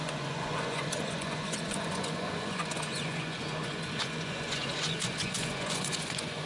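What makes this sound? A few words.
footsteps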